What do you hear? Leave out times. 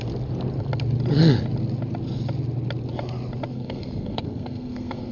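Handcycle riding along a paved street: the chain and gears click and rattle over a steady rumble of tyres and wind.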